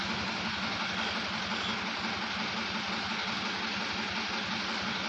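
Engine idling steadily, an even low hum with a fast regular pulse.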